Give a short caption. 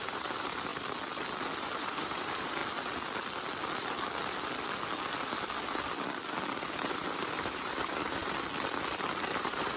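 Heavy rain falling steadily: a dense, even patter of drops striking surfaces.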